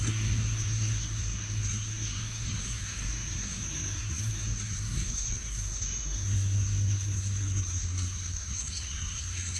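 Bow-mounted electric trolling motor humming steadily, swelling a little about six seconds in. A faint, steady high whine sits over it.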